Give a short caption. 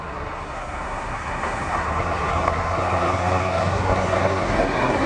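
Two coupled DB class 218-family diesel-hydraulic locomotives running light, with engine noise and the rumble of wheels on rail.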